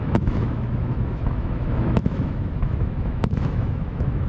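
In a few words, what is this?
fireworks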